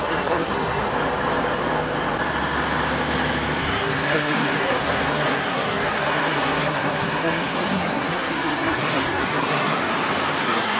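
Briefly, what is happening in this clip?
Two coupled V/Line VLocity diesel multiple units pulling away from the platform. The engines run loudly with a high whine that climbs in pitch as the train accelerates.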